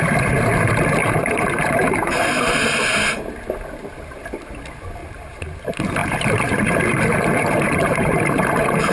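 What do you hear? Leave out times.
Scuba diver's regulator breathing underwater.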